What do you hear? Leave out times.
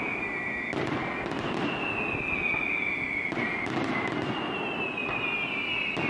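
Daylight fireworks display: clusters of sharp bangs and crackling from aerial shells bursting, over a dense continuous rumble.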